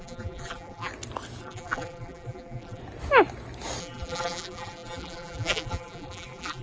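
German shepherd making soft licking and mouth clicks while being petted, with one short falling whine about three seconds in.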